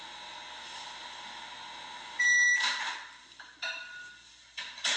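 Microwave oven running with a steady hum, then one loud beep about halfway through as its 30-second heating cycle ends, followed by a few clicks and knocks.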